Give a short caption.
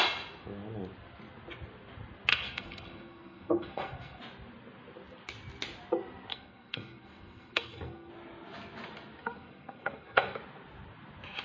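Metal spoons and forks clinking and scraping against ceramic plates during a meal, in irregular sharp clinks.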